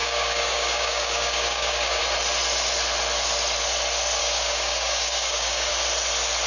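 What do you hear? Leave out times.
Small bench belt sander running with an 80-grit belt, a pitted metal tool held to it with light pressure: a steady motor hum and whine under a continuous grinding hiss that swells and eases a few times as contact changes.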